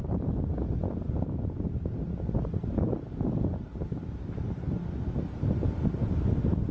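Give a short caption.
Car moving slowly, heard from inside: a steady low rumble of engine and tyres.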